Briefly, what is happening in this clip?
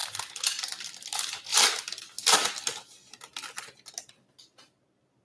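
A sealed trading card pack's crimped wrapper being torn open and crinkled by hand.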